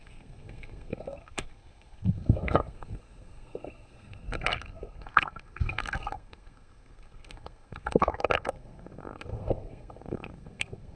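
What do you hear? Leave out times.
Underwater noise picked up by a camera in its housing during a freedive: water gurgling and sloshing past, in uneven swells, with scattered sharp clicks and knocks.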